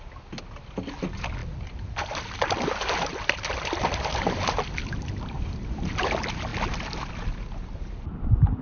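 Water splashing at the boat side as a hooked brown trout thrashes and is scooped into a landing net. It is busiest from about 2.5 s in, then gives way to duller, closer water lapping and dripping near the end.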